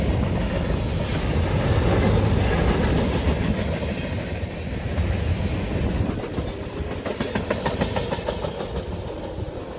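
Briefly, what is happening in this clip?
Freight train cars, covered hoppers and tank cars, rolling past close by, their steel wheels rumbling and clacking over the rail joints.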